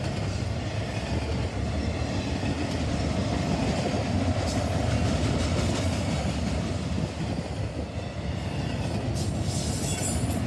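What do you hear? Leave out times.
Double-stack intermodal container train passing at close range: the steady rumble of steel wheels rolling on the rails.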